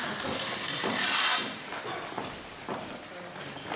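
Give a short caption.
Longsword sparring: feet shuffling and stepping on a wooden floor, with scattered knocks.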